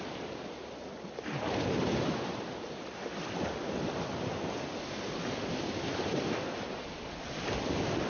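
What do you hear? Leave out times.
Wind rushing over a moving camera's microphone during a ride.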